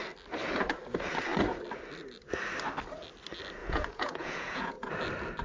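Mountain bike rolling down a rocky dirt trail: tyre noise over dirt and stones, with the bike rattling and sharp knocks as it hits rocks, the hardest knock about one and a half seconds in.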